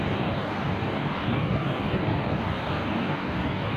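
Steady, even background hiss in a pause in the speech, with no distinct event.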